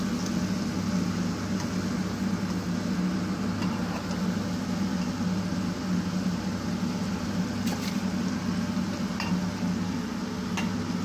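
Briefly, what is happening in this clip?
Chicken frying in oil inside a closed pressure cooker over a lit gas burner: a steady sizzling hiss over a low hum, with a few faint clicks.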